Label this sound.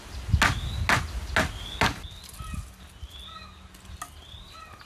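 chopping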